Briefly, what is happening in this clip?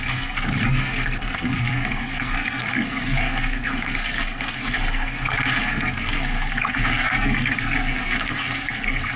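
Continuous water splashing and trickling from a K1 racing kayak being paddled, with small irregular splashes throughout.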